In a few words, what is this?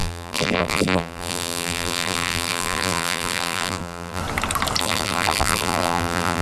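pouring liquid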